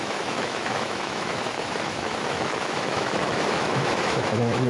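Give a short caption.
Steady rain falling, an even hiss throughout.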